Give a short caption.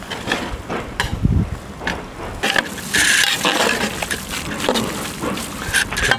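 A ladle stirring in a large steel cooking pot of simmering tomato and cashew gravy, with irregular clinks and scrapes against the pot.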